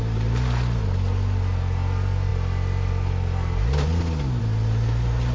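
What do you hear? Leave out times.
A Can-Am Maverick R side-by-side's engine running at low speed while the machine crawls a rough trail.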